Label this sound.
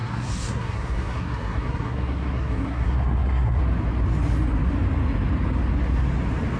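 ambient rumble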